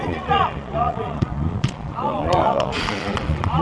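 Footballers' shouts and calls across the pitch, with several sharp thuds of the ball being kicked, the loudest about two seconds in.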